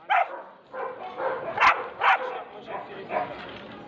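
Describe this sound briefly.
Dogs barking in short bursts over the chatter of a crowd.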